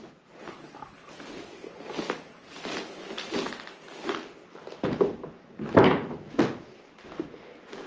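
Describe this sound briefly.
Footsteps on old wooden barn-loft floorboards: irregular knocks and thuds as people walk across the boards.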